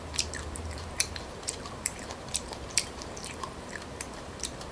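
Close-miked chewing of coconut palm weevil larvae: moist mouth clicks and smacks, irregular, about two to three a second.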